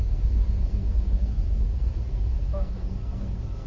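Passenger train running, heard from inside the carriage: a steady low rumble that eases slightly in the second half.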